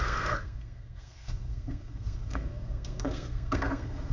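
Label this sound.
conveyor motor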